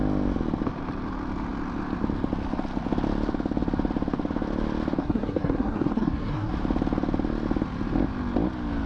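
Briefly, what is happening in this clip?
Dirt bike engine running along a rough track, its revs rising and falling with throttle and gear changes.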